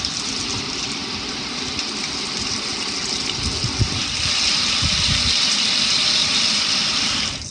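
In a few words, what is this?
water spray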